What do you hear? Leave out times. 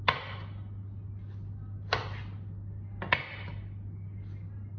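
A large knife chopping through a raw rack of rib chops onto a wooden cutting board: about seven sharp, irregularly spaced strikes, a few of them loud, over a steady low hum.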